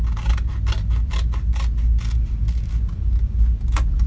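Scissors snipping through a plastic silkscreen transfer sheet, a quick run of cuts about three a second, then sparser, with one sharper click about four seconds in.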